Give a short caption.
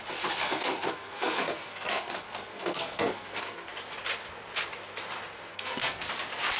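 Irregular knocks, scuffs and rustles of a person moving about on a tiled floor.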